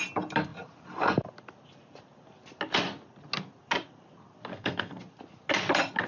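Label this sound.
woodworking tool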